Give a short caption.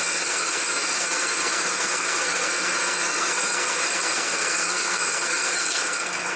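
Milling machine spindle running a cutter around the welded aluminium exhaust spigot of a Harley-Davidson panhead cylinder head, a steady machining noise from a 50-thou pass that turns the spigot down toward its standard 2.050-inch size.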